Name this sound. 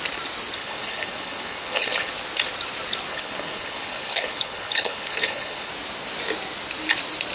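chewing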